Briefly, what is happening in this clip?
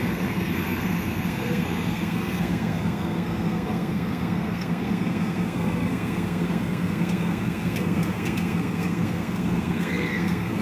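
Diesel passenger train heard close up: a steady low engine hum.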